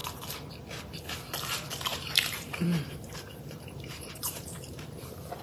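A person chewing a mouthful of sandwich close to the microphone: faint wet mouth clicks and smacks, with a short low hum about three seconds in.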